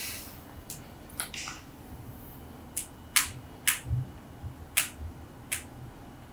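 A short rustle, then a handful of sharp, light clicks at irregular intervals, with stretches of quiet room tone between them.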